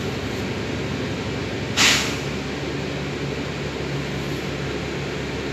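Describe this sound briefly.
Alexander Dennis Enviro 400 bus heard from inside, its engine running with a steady low hum at idle or crawling speed.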